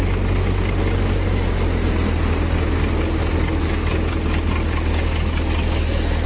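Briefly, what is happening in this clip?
Tractor engine driving a four-fan maize thresher through its PTO, running steadily under load as the machine shells maize and blows out husk. The drone is even throughout.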